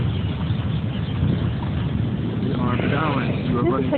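Low, steady rumble of wind on the microphone, with a faint voice speaking near the end.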